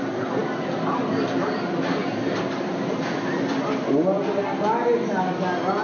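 Background voices and chatter over a steady mechanical hum from a flying roller coaster train and its lift machinery as the train moves up the lift hill.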